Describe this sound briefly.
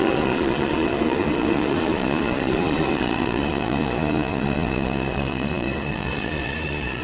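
New York City subway train moving through the station, steel wheels squealing on the rails in steady high-pitched tones over the rumble of the cars, the whole slowly growing quieter.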